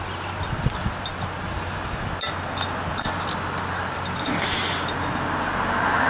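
Light metallic clicks and clinks of a valve spring, retainer and keepers being worked loose and lifted out of a cylinder head, with one sharper click about two seconds in.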